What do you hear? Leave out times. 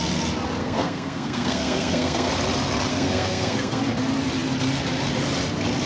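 Several car engines running and revving at once in a demolition derby, their pitches rising and falling over one another without a break.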